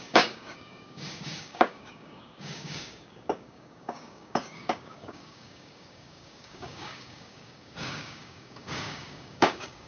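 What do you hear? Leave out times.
Broad-bladed kitchen knife chopping eggplant on a plastic cutting board.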